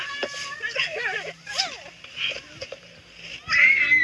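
Young children shrieking and squealing in high voices at play, with a loud squeal near the end.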